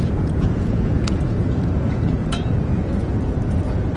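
Steady low outdoor rumble with two short sharp clicks, about a second in and again midway.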